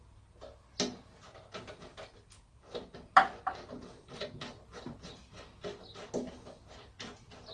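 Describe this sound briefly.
Metal spanner working the nut of a wheel-cylinder circlip fitting tool on a Classic Mini rear brake backplate: irregular clusters of sharp metal clicks and clanks as the nut is turned and the tool shifts against the backplate.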